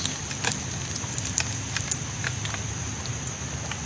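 Fish filet frying in hot oil in a camp pan: a steady faint sizzle with scattered small pops and crackles.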